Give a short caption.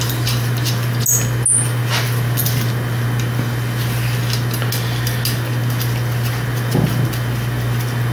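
A small wrench clicking and tapping on stainless steel hard lines and AN fittings as they are tightened.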